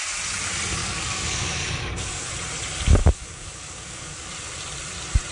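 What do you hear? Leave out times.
A motorhome cooker-hood extractor fan is switched on and runs with a steady rushing hum over the sizzle of oxtail browning in a steel pot.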